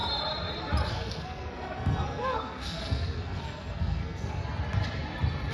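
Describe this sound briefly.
A basketball bouncing on a hardwood court, with chatter from spectators and players echoing in a large gym.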